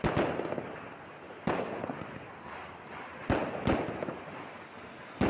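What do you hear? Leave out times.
Firecrackers bursting in sharp bangs, about six of them at irregular intervals, some in quick pairs, over the steady hiss of a flower-pot fountain spraying sparks.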